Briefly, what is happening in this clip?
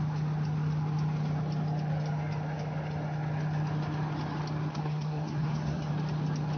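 Vintage wooden threshing mill running off its belt drive.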